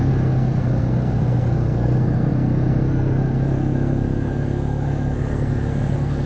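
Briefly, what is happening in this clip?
ATV engine heard on board, running steadily at riding speed, easing off briefly a few times with the throttle before picking back up.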